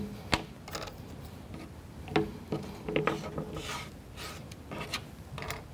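Small, thin wooden model-kit parts being picked up and set down on a cutting mat: light irregular clicks and taps, with soft rubbing and sliding in between.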